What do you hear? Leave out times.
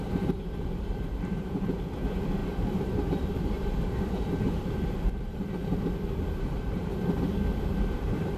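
Empty oil-train tank cars rolling past, a steady rumble of steel wheels on rail.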